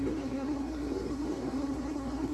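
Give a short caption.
Powered-up Toolmex TUR630 CNC lathe giving a steady, even hum over a low mechanical noise.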